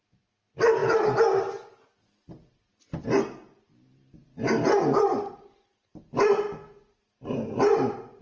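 A dog barking six times in a loose series. Some barks are short and two are drawn out to about a second each.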